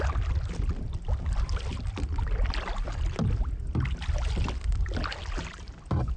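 Canoe paddle strokes in lake water, the blade splashing and dripping, with a few louder strokes past the middle, over a steady low rumble.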